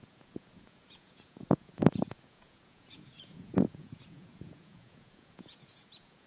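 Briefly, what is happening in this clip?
Four-week-old green-cheeked conure chick making short, faint high chirps while being hand-fed, mixed with scattered clicks and a few louder knocks from handling on the towel.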